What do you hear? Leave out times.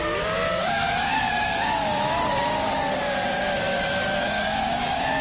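FPV quadcopter's brushless motors and propellers whining, several close tones together.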